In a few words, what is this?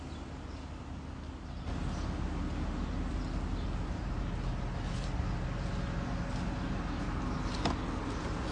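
traffic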